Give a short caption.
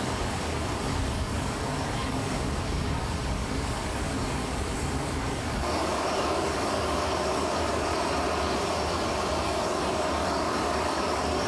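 Jet aircraft turbine noise from a C-17 Globemaster III: a steady loud rush.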